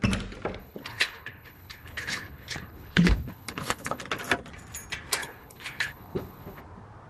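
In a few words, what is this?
water dispenser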